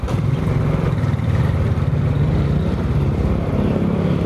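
Motorcycle engine running steadily at low speed while riding, its pitch lifting slightly near the end.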